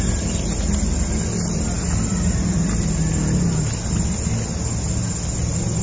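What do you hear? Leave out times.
Insects droning steadily in one thin high tone.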